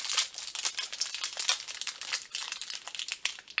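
Thin clear plastic wrapper on a stack of trading cards crinkling and crackling in a dense run of small crackles as fingers pinch and peel it open.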